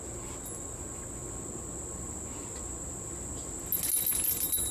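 Steady high-pitched drone of insects, with a brief burst of metallic jingling about four seconds in.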